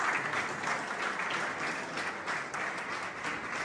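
Indoor audience applauding steadily, the clapping slowly dying down.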